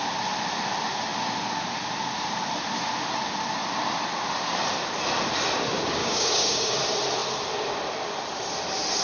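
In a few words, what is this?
metro train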